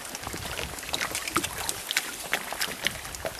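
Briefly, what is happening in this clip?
River water lapping and wind on the microphone, with many scattered small clicks.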